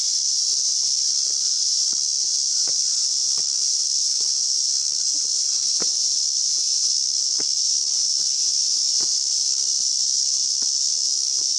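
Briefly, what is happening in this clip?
A steady, high-pitched chorus of insects in a summer forest, an unbroken shrill drone. Faint scattered footsteps on stone steps sound underneath.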